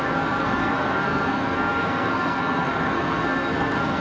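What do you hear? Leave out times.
Axelson lathe running steadily with a 5C lever collet closer on the spindle: an even mechanical hum with a few fixed whining tones.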